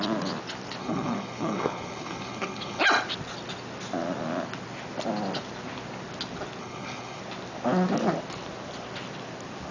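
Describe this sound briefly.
Japanese Chin puppy and older Japanese Chin growling in short grumbles during mouth-wrestling play.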